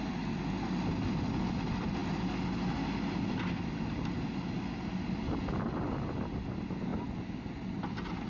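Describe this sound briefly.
JCB 3DX backhoe loader's diesel engine running steadily while the backhoe arm works, with several short sharp clanks as the steel bucket pushes and rolls a concrete culvert pipe.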